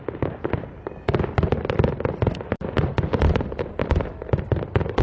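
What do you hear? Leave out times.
Aerial fireworks display.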